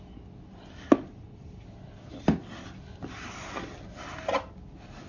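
A rigid cardboard box being handled and turned on a tile floor: two sharp knocks as it is set down, then rubbing and scraping as it slides, with a few softer knocks.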